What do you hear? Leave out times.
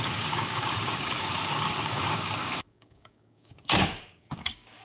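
Food processor motor running steadily, its S-blade chopping frozen orange segments into ice.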